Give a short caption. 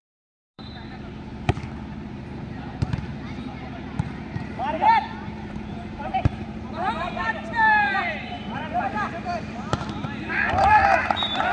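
Outdoor volleyball game.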